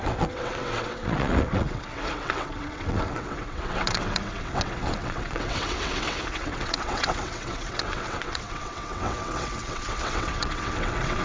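Mountain bike rolling downhill on a gravel and dirt trail: tyres crunching over stones, the bike rattling over bumps, with wind on the microphone.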